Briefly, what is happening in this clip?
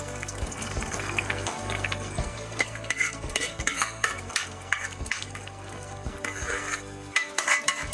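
Cooked mutton pieces being spooned into a pan of masala, frying and sizzling, while a wooden spoon scrapes and taps against the pan.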